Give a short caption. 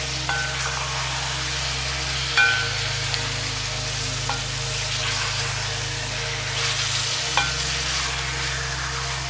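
Onions and chunks of meat sizzling in hot oil in a kazan while a wooden spoon stirs them, with a few light clinks of the spoon against the metal pot.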